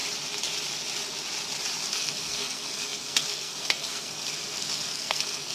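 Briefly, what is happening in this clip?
Chicken strips and sliced carrots sizzling steadily in hot oil as they are stir-fried in a pan, with a few sharp clicks now and then.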